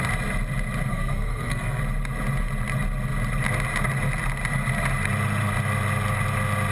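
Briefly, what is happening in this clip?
Vehicle engine running steadily at road speed, with wind and tyre noise.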